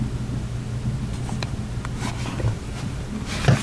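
Light handling noise: a few faint clicks and rustles as the plastic battery packs and their cardboard box are moved, with a louder rustle near the end. A steady low hum runs underneath.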